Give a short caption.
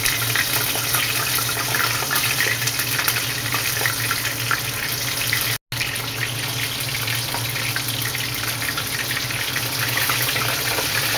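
Battered fukinotou (butterbur buds) deep-frying in oil at 170 °C.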